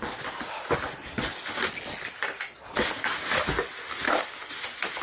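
A cardboard box and plastic packaging rustling and crinkling, with scattered light clicks and knocks, as a rotary drum grater is unpacked by hand.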